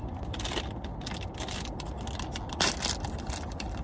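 Pink foil wrapper of a Sonny Angel blind-box figure crinkling and crackling as it is torn open by hand, many quick crackles in a row.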